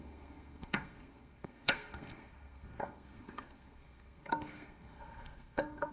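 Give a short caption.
Irregular small metallic clicks and taps of pliers working a steel cotter pin out of a sterndrive trim ram's pivot pin, a few of them with a brief ring.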